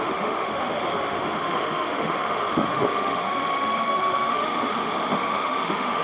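Alstom Citadis 305 tram passing, a steady high-pitched whine with overtones sounding over its running noise, with a couple of faint knocks about two and a half seconds in.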